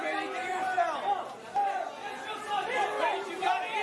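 Indistinct speech: several voices talking over one another in a busy room.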